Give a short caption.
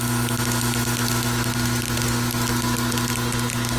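Vibratory bowl feeder running: a steady electric hum with many small parts rattling and clicking as they vibrate along the bowl's spiral track.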